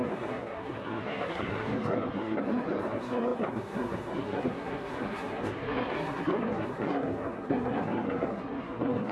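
Dense, continuous rumble and crackle of many New Year's fireworks going off across a whole city at once, with sharper bangs standing out now and then.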